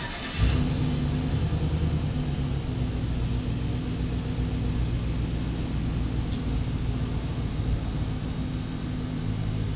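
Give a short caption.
A sharp knock.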